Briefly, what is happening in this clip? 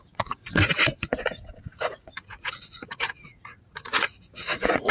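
Irregular clicks, rustles and scrapes close to the microphone, from hands handling fishing tackle while swapping the lure.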